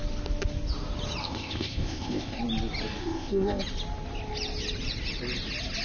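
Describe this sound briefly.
Small birds chirping in several short clusters of high twitters, with faint voices underneath.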